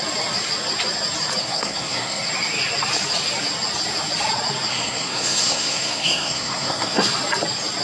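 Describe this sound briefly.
Steady high-pitched drone of insects in the forest canopy, unbroken throughout.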